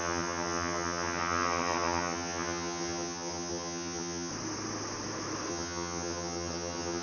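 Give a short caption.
Boeing 787-10 airliner's twin jet engines running at taxi power.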